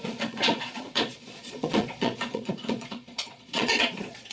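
Irregular knocks, clicks and scrapes of wood and screw hardware as a wooden steering mount is fastened to a wooden kayak hull with screws.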